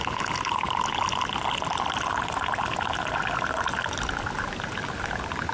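Liquid poured in a thin stream from a small blackened metal pot into a cup, a faint trickle that rises in pitch as the cup fills. It stops near the end.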